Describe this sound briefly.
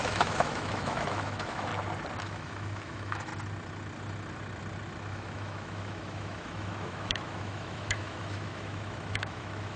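Car ferry's engine running steadily across the river with a low, pulsing hum as the ferry pulls away from its landing.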